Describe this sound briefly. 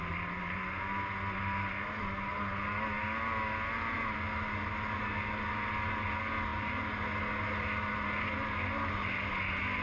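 Snowmobile engine running steadily while riding along a trail, its pitch rising and dipping a little with the throttle.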